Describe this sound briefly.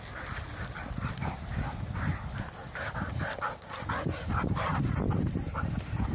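Two dogs making short whimpers and play noises while they run together gripping one ball.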